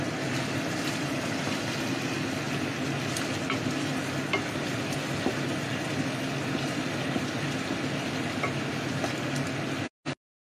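Pork adobo frying and sizzling in its reduced soy-vinegar sauce in a pot, with a few sharp clicks of a wooden spatula against the pot as it is stirred and a low steady hum underneath. The sound cuts out abruptly near the end.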